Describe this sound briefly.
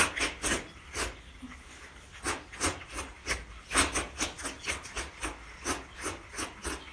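Close-up eating sounds.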